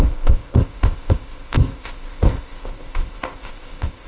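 Wooden-backed rubber stamp tapped on an ink pad and pressed down on a padded car sunshade: about a dozen light knocks, quickest in the first second and a half, the loudest a little under two seconds in.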